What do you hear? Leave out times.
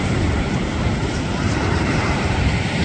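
Ocean surf breaking and washing in, with wind rumbling on the microphone.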